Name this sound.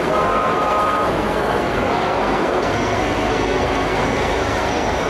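horn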